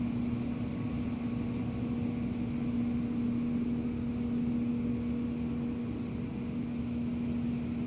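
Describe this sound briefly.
Street sweeper truck running, a steady drone with a constant low hum.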